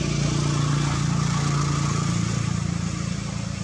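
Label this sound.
motor vehicle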